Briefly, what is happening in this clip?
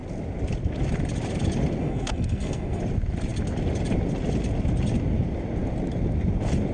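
Downhill mountain bike running fast over a dirt trail, heard from a helmet-mounted camera: a dense rumble of wind on the microphone and tyres on dirt, with many scattered clicks and knocks from the bike rattling over bumps.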